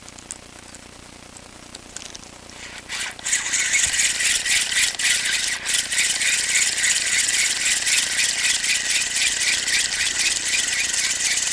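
Spinning reel being cranked to wind in a feeder rig, a steady whirr with a quick, even ticking, starting about two and a half seconds in.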